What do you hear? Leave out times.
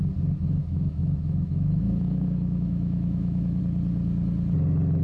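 Infiniti G35's 3.5-litre V6 idling at about 1,000 rpm with an uneven, lopey beat, as if it has cams. The rough idle comes from an air leak after a throttle body spacer install.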